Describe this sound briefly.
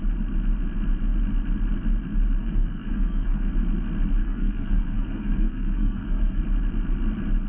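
Mercury Racing outboard motor on an Allison GrandSport running steadily at low speed, close to the microphone. Its steady note stays even, with no revving.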